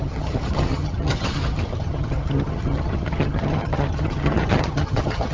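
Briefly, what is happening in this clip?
Wind buffeting a microphone held out of a moving passenger train's window, over the train's running noise: a steady, rough, gusty rush of noise.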